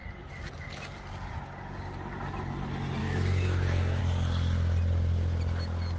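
A motor vehicle's engine drawing near: a low steady hum that grows louder over the first three or four seconds and then holds.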